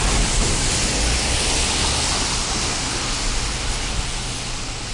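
Rainy city street ambience: a steady hiss of rain and tyres on wet asphalt over a low traffic rumble. The hiss swells for a couple of seconds about a second in.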